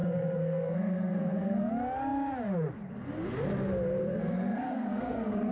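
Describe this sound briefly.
FPV freestyle quadcopter's brushless motors and propellers whining, the pitch rising and falling with the throttle.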